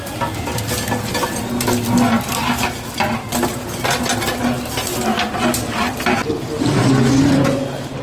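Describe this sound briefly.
Raw chicken pieces hitting hot oil in a large metal cooking pot and sizzling, while a long metal ladle scrapes and stirs them through the pot with repeated sharp scrapes and knocks.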